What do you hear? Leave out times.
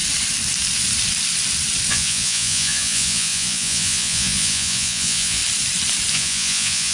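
Steady road noise from a car driving on a wet, snowy road: tyres hissing over a low rumble.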